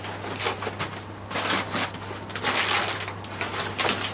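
Crushed clear plastic boot supports crinkling and crackling in several short bursts as they are picked up and handled.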